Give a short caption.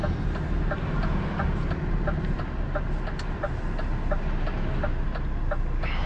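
DAF recovery truck's diesel engine running, heard from inside the cab.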